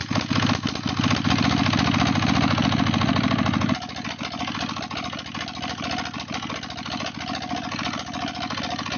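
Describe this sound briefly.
Small single-cylinder Petter diesel engine starting.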